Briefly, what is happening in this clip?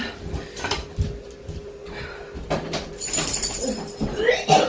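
A woman retching and gagging after swallowing a super-hot chili candy.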